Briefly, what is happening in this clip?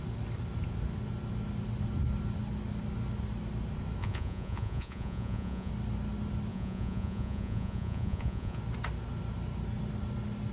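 Steady low machine hum with a faint high whine over it, and a few scattered light clicks and taps as a small circuit board and hand tools are handled.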